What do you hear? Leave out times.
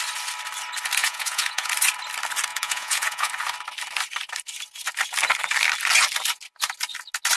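Plastic air-column bubble wrap crinkling and crackling as it is handled.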